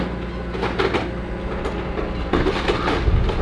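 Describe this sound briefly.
John Deere excavator's diesel engine running steadily under load while its bucket pulls down a wooden staircase.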